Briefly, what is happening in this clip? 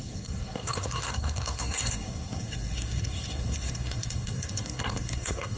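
Camp cookware and utensils being handled, giving scattered light clicks and clinks.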